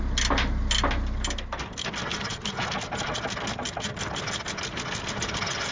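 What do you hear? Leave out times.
Ratchet tie-down strap being cranked tight.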